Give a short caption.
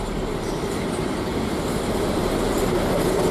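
SU46 diesel locomotive passing close along the platform.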